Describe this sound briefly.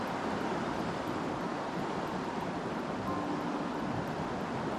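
A river in flood after a storm, its swollen muddy water rushing in a steady roar of noise.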